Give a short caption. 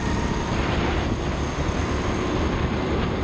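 Go-kart engine running at speed, heard from on board, under a steady rush of noise.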